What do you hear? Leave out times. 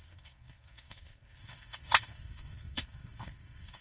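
Steady high-pitched drone of insects, with scattered sharp clicks and knocks over it.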